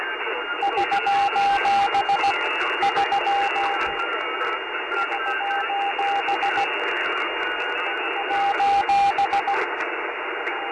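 Morse code SOS distress signal: a single beeping tone keyed in repeated groups of short and long beeps, fading in and out of loud radio static and crackling interference.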